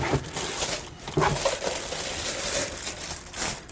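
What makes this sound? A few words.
plastic bag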